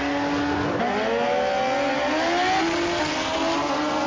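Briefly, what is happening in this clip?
Drag-racing motorcycle engines revving and accelerating, loud throughout.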